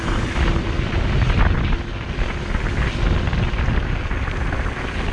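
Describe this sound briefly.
Wind rumbling over the microphone of a moving e-bike climbing on throttle.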